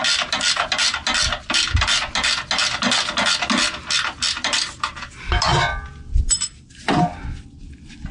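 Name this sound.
ratchet wrench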